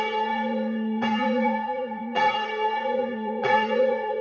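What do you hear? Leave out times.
The parish church's small bell, swung and rung on its own and heard close up inside the belfry.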